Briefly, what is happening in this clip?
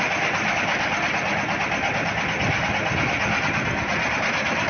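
Single-cylinder S1115 diesel engine running steadily, with a fast, even beat.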